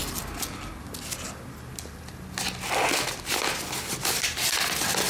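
Brown kraft paper wrapping being crumpled and torn by hand as a small parcel is unwrapped. It is quiet at first, and the crinkling and tearing start about halfway through and grow busier toward the end.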